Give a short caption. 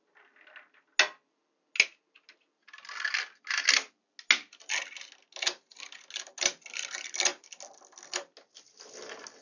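Small magnetic balls clicking and clattering as they snap together and are pressed into a flat block between white plastic boards. The sharp clicks come in dense, rapid runs with brief pauses between them.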